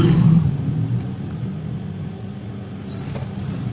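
Electric sewing machine stitching fabric at speed. It stops about half a second in, and a quieter steady hum carries on after.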